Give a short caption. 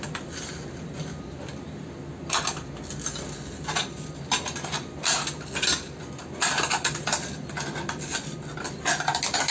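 Metal tool scraping and clinking in short, irregular strokes on the aluminium extrusion of a lighting ballast's housing, working a decal off the metal.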